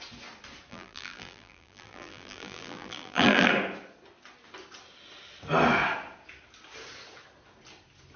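People eating by hand at a table: quiet chewing, mouth sounds and fingers working food on plates. Two loud, short hissing sounds come about two seconds apart, near the middle.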